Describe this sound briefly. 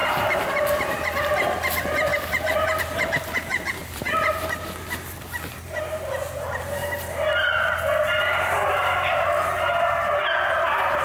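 A pack of beagles baying as they run a rabbit's track, many voices overlapping.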